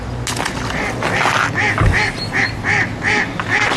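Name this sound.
goose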